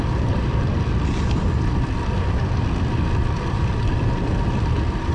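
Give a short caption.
Wind buffeting the microphone of a camera on a moving bicycle, together with road noise, making a steady low rumble with a faint steady whine underneath.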